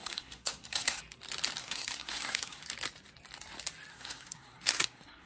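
Plastic candy packaging crinkling and crackling irregularly as items are pushed and shifted in a packed basket, with one sharper crackle about four and a half seconds in.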